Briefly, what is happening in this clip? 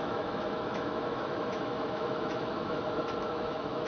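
Tram running along street track, heard from the driver's cab.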